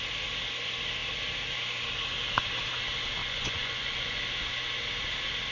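Steady hiss over a low hum, with a single sharp click about two seconds in.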